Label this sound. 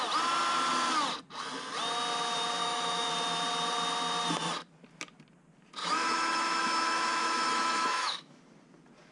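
drill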